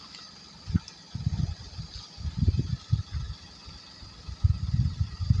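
Low, irregular rumbling and thumping on a handheld camera's microphone as it is moved about, beginning about half a second in and coming in several bursts. Under it, a faint steady high chirring of crickets.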